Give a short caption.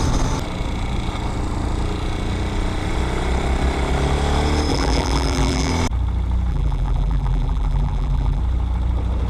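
Vitacci Raven 250's 229cc air-cooled single-cylinder engine running under way, mixed with wind rush on the microphone.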